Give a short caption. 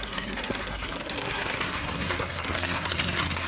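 Heavy rain and splashing water pelting a Jeep's windshield and body, heard from inside the cab as a dense crackling hiss that comes on suddenly a moment in. The Jeep's engine runs low underneath.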